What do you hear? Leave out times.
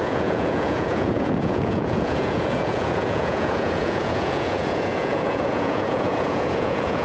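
Freight cars of a mixed freight train (tank cars, boxcars and covered hoppers) rolling past close by: a steady, loud rumble and clatter of steel wheels on the rails.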